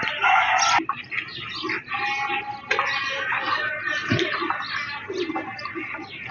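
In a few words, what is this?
birds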